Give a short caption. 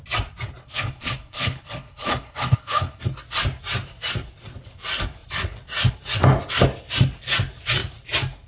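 Chinese vegetable cleaver slicing stacked carrot planks into thin strips on a wooden cutting board.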